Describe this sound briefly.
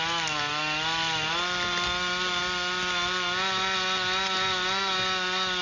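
Husqvarna 555 chainsaw, 60 cc two-stroke, revved up to full throttle and held there to drive a Lewis capstan winch pulling a log through snow.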